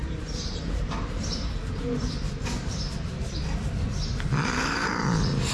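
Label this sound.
cat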